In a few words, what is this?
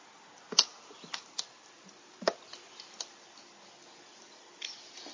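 clicks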